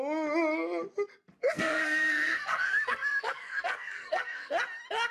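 Laughter: a wavering, high-pitched giggle, then after a short break a run of breathy bursts of laughter, about three a second.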